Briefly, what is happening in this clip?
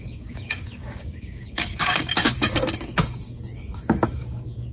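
Irregular metal clinks and knocks from steel pipe clamps and wrought-iron balusters being handled and fitted against a wooden frame.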